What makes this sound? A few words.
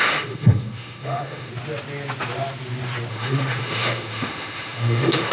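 card handling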